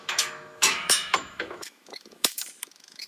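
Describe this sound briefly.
Two gunshots from a CMMG Banshee firing .45 ACP 230-grain full metal jacket rounds.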